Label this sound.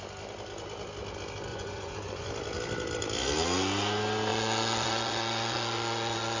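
leaf blower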